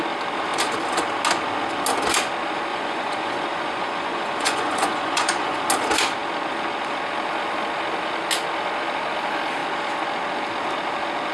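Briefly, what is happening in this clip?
Sears Automatic 500 slide projector running.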